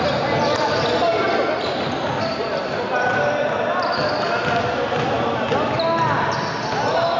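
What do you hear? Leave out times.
Echoing basketball-gym hubbub: players' voices overlapping, with a basketball bouncing on the hardwood floor and sharp knocks of play.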